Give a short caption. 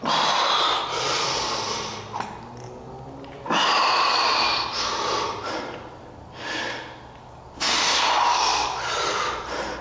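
A man's heavy, forceful breaths from the exertion of lifting weights.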